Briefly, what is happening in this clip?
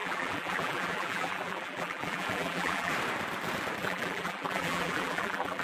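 Firecrackers going off on the street pavement in a long, unbroken run.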